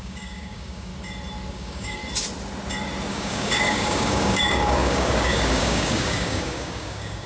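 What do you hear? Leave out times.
Diesel freight locomotive approaching and passing.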